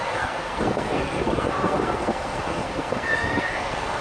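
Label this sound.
bird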